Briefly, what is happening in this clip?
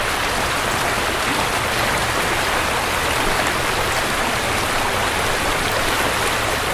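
Water of the Guadalupe River rushing over shallow rocky rapids, a steady hiss, with a low rumble that swells now and then.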